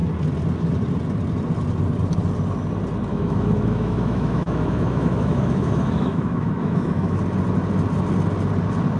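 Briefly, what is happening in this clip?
Car engine and tyre noise heard from inside the cabin while driving at a steady pace, a constant low rumble.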